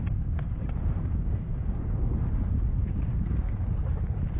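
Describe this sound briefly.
Heavy wind buffeting on a helmet-mounted camera's microphone while skiing.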